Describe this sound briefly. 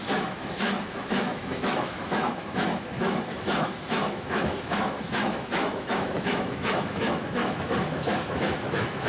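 Steam locomotive working hard, a steady chuffing of exhaust beats with steam hiss, heard from the train it is hauling.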